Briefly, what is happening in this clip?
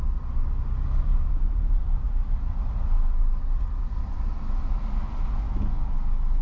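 Car cabin noise while driving slowly: a steady low rumble of engine and tyres, heard from inside the car.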